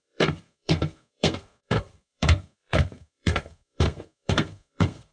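Footsteps walking on solid metal at an even pace of about two steps a second, each step a sharp knock with a short ring.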